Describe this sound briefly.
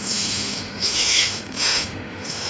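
Aerosol snow spray hissing from the can in about four short bursts.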